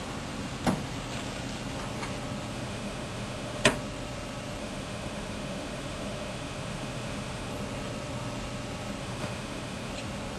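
Steady hum of running office equipment with a faint steady tone, broken by two sharp clicks, one about a second in and a louder one about three and a half seconds in.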